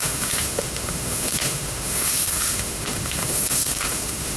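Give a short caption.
Wire whisk folding whipped egg whites into egg batter in a glass bowl: soft, faint wet swishing and squelching with scattered light clicks of the wires against the glass.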